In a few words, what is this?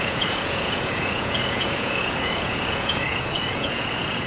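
cricket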